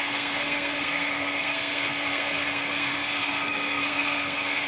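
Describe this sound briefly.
NutriBullet blender motor running at a steady speed, blending a thick fruit smoothie in its jar, with a constant hum over a whirring rush.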